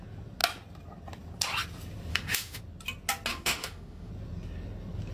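Ring-pull lid of a metal food can being pried up and peeled off: a series of sharp metallic clicks and scrapes over about three seconds, over a steady low hum.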